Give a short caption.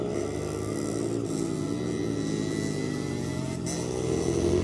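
Several mini-moto race bikes revving hard as a pack passes, their engine notes rising and falling over one another as they shift and corner.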